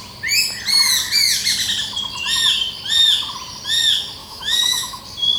種瓜路, 草湳桃米里 - Birds singing
Birds called, Birds singing
Zoom H2n MS+XY